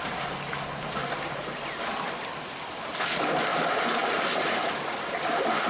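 Elephants wallowing in a muddy waterhole: wet splashing and sloshing of mud and water, louder for a couple of seconds from about two and a half seconds in.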